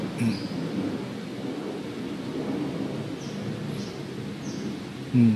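Steady outdoor background noise during a pause in speech, with several short, faint, high-pitched bird chirps scattered through it.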